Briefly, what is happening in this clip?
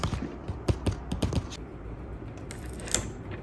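Hands handling a hard plastic toy vehicle while applying stickers: irregular sharp clicks, taps and short rustles of plastic and sticker sheet.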